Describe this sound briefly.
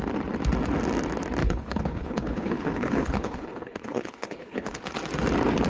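Large aerial fireworks display: a dense, unbroken barrage of shell bursts and crackling with a deep rumble underneath.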